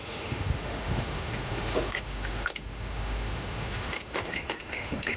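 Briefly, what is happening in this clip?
A pipette stirring a freshly mixed acid etching solution in a ceramic mug, tapping and clinking against the inside of the mug in quick, irregular strokes.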